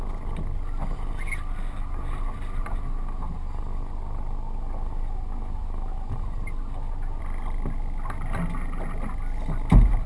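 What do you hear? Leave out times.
Steady wind and water noise around a small drifting fishing boat, broken by a few loud knocks on the boat.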